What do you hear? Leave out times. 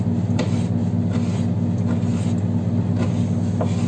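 Kitchen knife cutting red pepper on a wooden cutting board: light scraping with scattered soft knocks of the blade on the wood, over a steady low hum.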